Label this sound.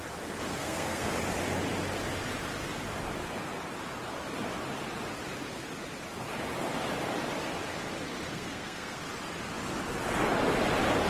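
ocean waves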